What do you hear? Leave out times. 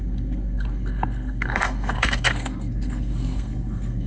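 Plastic DVD case handled and opened.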